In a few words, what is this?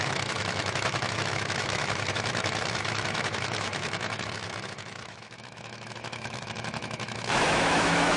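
drag boat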